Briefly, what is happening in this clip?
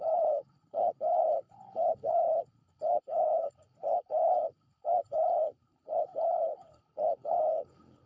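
Spotted dove cooing.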